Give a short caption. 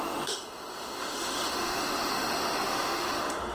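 Clicks and knocks of a vape mod and rebuildable atomizer being handled.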